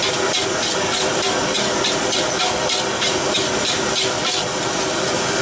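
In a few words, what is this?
wok stir-frying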